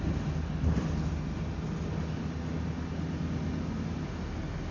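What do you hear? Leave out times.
Inside a double-decker bus.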